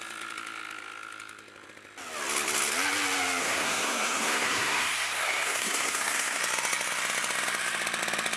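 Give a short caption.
Gas-powered ice auger drilling a hole through lake ice.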